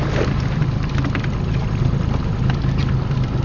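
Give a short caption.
A boat's engine running steadily at idle while a cast net's rope is hauled in by hand, with a few short knocks.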